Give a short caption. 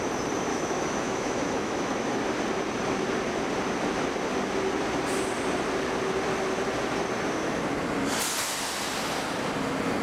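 New York City Subway R62A shuttle train pulling into an underground station and running along the platform, its wheels and motors rumbling steadily.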